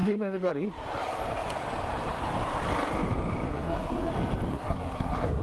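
Steady rushing of wind and road noise on a moving motorcycle's helmet-mounted microphone, with the bike's engine underneath. It builds about half a second in, after a few spoken words.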